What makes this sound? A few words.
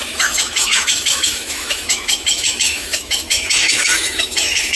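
cormorant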